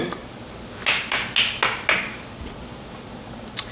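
Five sharp finger snaps in quick succession, about four a second, starting about a second in, and one fainter snap near the end, after a short hummed 'mmm'.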